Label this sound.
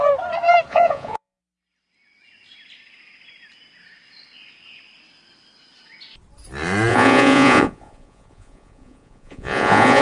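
cow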